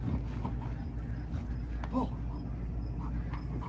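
A German Shepherd–Rottweiler mix dog making soft sounds as she tugs on a toy in a game of tug-of-war.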